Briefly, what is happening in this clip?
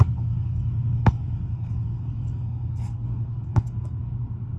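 Basketball slapping against hard surfaces on an outdoor court.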